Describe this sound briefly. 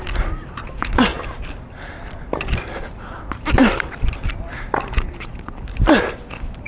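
Tennis rally on an outdoor hard court.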